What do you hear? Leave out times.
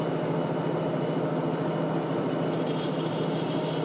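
Metal lathe running.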